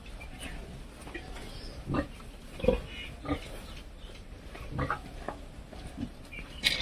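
Piglets grunting now and then, with a louder, higher call near the end.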